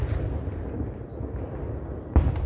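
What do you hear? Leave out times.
Aerial firework shells bursting at a distance.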